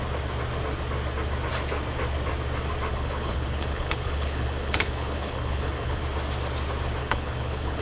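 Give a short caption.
Alaskan Malamute puppies, about two and a half weeks old, nursing.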